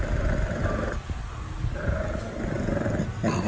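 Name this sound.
dog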